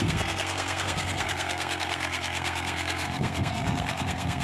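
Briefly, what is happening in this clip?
A 70 cc motorcycle engine running steadily under load as it drives a chaff cutter, whose blades chop green fodder in a fast, even rhythm.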